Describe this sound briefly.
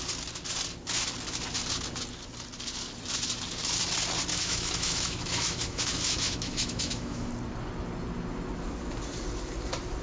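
Steady low hum of restaurant kitchen equipment under dense crackling and rustling, with aluminium foil being handled and crinkled.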